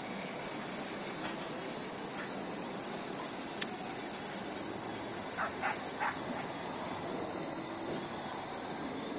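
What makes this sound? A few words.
train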